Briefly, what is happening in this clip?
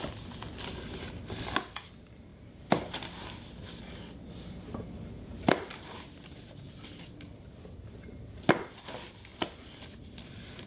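Sugar scooped from a plastic container with a measuring cup and poured into a stainless steel mixing bowl.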